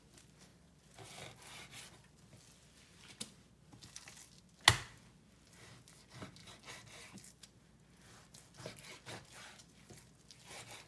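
Knife cutting raw meat into pieces on a cutting board: scattered slicing and scraping strokes, with one sharp knock about four and a half seconds in.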